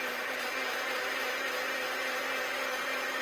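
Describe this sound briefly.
Personal bullet-style blender motor running under load, puréeing a watery starfruit and wiri wiri pepper sauce.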